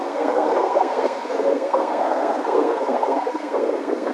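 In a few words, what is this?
water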